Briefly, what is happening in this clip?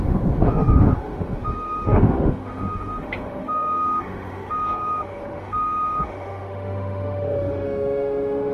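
Skid loader reversing.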